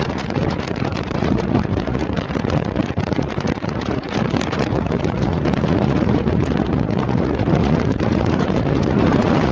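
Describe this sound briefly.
Wind buffeting the microphone of a vehicle driving over rough desert ground, with a steady rush of noise and many small knocks and rattles.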